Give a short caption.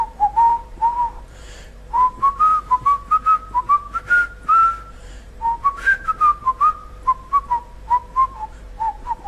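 A man whistling a tune by mouth, one clear note at a time.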